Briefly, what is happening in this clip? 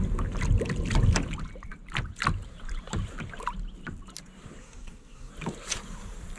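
Water lapping and knocking against a fishing kayak's hull.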